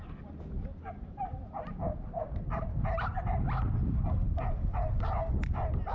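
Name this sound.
dog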